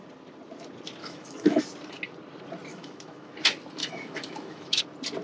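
Branches and leaves scraping and slapping against a Toyota 80 series Land Cruiser as it pushes along an overgrown track, heard from inside the cab over a low steady engine rumble. Sharp scratches and snaps come about one and a half seconds in, near four seconds and twice around five seconds.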